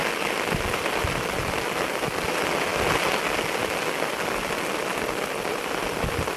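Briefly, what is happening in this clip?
Steady rain falling on open water, an even hiss of countless drops.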